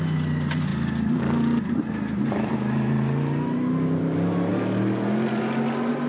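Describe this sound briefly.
Mercedes-AMG GT3 race car's naturally aspirated V8 engine.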